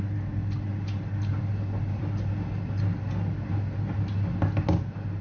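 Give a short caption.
Close-up eating sounds.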